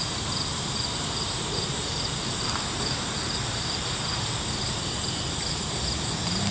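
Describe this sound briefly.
Crickets chirping outdoors: a steady high trill with a regular pulsing chirp a little lower.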